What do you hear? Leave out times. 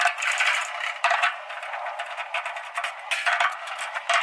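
Metal clinks, rattles and scrapes as screws are taken out of a boiler's burner cover with a hand screwdriver and the cover is worked loose. The clicks come irregularly throughout.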